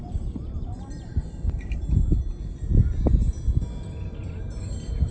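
Many small brass bells with leaf-shaped wind catchers, hung on strings from a tree, tinkling and ringing together in the breeze. Gusts of wind rumble on the microphone, strongest around the middle.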